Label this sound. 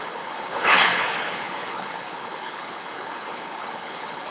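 hiss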